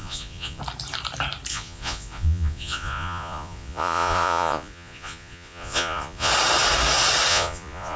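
Soft clicks and scrapes of a metal fork in baked spaghetti squash, then two breathy blows of about a second each to cool the forkful, and a slurp as the strands go into the mouth at the very end.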